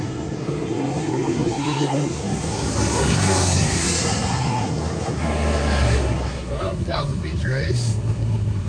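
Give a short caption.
Dirt modified race cars racing around a dirt oval, their engines rising and falling in pitch as cars pass by one after another.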